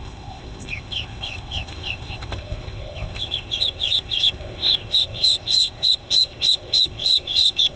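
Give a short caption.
Newly hatched ducklings peeping: rapid runs of short, high, falling peeps.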